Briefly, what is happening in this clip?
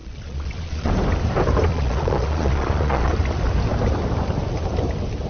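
Rolling thunder over steady rain.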